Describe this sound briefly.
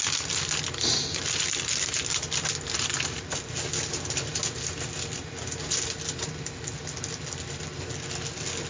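Clear plastic bags of cooler mounting hardware and a bagged fan crinkling and rustling as they are handled and lifted out of a cardboard box.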